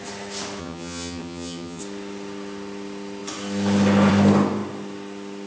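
Homemade high-voltage transformer rig humming steadily on mains power, with a loud electrical buzz for about a second past the middle.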